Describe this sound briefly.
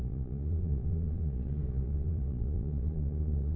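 Steady low rumble of a car driving, with engine and road noise heard from inside the cabin.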